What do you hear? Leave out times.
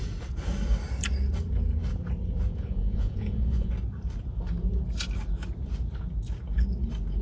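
Close-up chewing of a lettuce-wrapped burger.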